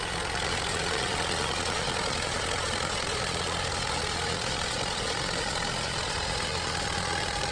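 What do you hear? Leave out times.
Oliver 80 antique tractor engine running steadily at low, even revs under load as it pulls a weight-transfer sled.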